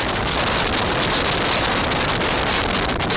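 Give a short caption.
Loud, steady wind rushing over the microphone of a camera on a moving motorcycle, with the bike's engine and road noise beneath it.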